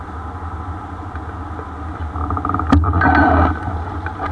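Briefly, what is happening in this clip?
Wind noise on a camera mounted on a hang glider in flight: a steady rush of airflow.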